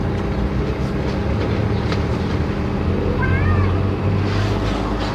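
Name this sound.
kitten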